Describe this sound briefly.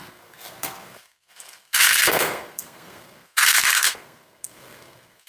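Small metal parts rattling and clinking in a metal parts-organizer drawer as gloved fingers rummage through them, in three short bursts.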